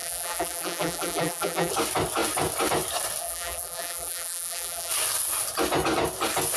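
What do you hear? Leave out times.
Hands patting and pressing a folded square of fat-filled msemen dough flat on a hot greased cast-iron griddle.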